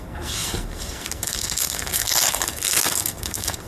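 Foil trading-card pack wrapper being torn open and crinkled by hand, in a run of crackly bursts starting about one and a half seconds in and loudest near the end.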